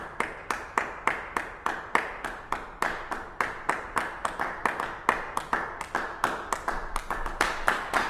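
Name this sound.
hand clapping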